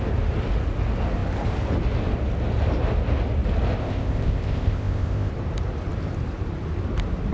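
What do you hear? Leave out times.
Wind rushing over a microphone held out of a moving passenger train, over the train's steady low rumble, with scattered short knocks and clanks from the running coaches.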